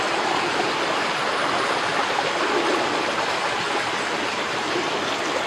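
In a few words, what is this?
stream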